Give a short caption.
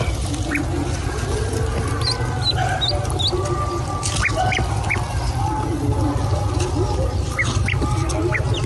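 A brood of newly hatched Pekin ducklings peeping, many short high chirps scattered and overlapping, over a steady low hum.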